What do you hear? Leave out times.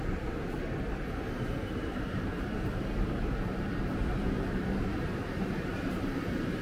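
Steady low rumble of outdoor town ambience.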